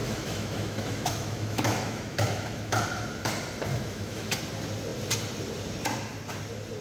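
Cleaver chopping through a threadfin fish on a thick wooden chopping block: about eight sharp knocks at irregular intervals, most closely spaced in the middle, over a steady low hum.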